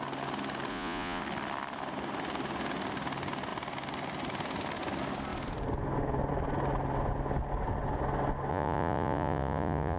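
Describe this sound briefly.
Helicopter running in flight, a steady, dense rotor and turbine noise.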